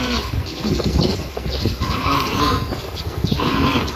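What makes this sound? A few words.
farm animal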